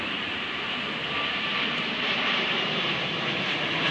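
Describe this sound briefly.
Twin-engine jet airliner on landing approach with its gear down, passing low overhead.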